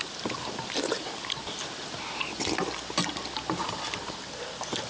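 People eating at a table: metal spoons and chopsticks clicking and scraping against stainless steel bowls at irregular moments, with chewing and slurping of stew.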